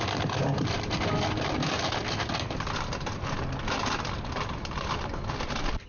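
Paper being peeled off a set maltose sugar painting, crackling and crinkling as it comes away from the hardened candy, then cutting off suddenly near the end.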